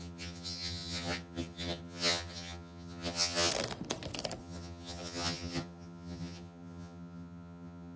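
A 2019 Bowman Platinum foil card-pack wrapper being torn open and crinkled by hand, in a run of irregular crackling tears. It is loudest about three and a half seconds in and stops about five and a half seconds in.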